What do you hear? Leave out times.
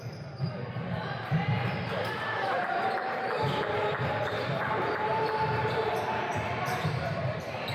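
Basketball game in a large gym: a ball bouncing on the hardwood court, sneakers squeaking several times, and players' and onlookers' voices echoing in the hall.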